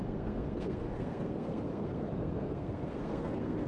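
Steady rush of a fast-flowing river, running high after rain.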